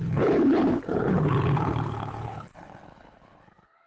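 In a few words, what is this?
big cat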